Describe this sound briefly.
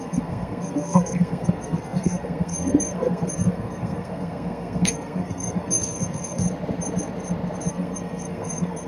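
Steady low electrical hum of a quiet room, with faint high-pitched ticking and scattered soft taps and rustles from kittens moving about on a wooden floor and blankets.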